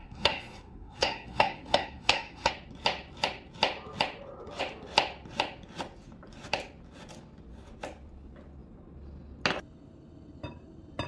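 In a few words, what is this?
knife chopping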